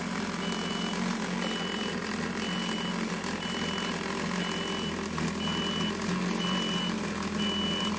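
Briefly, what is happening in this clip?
A 2004 Kawasaki STX-15F jet ski's four-stroke four-cylinder engine running steadily out of the water while its cooling system is flushed with RV antifreeze.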